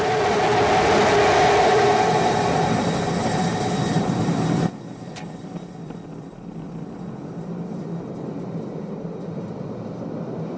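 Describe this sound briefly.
Starship SN15's Raptor rocket engine on its landing burn.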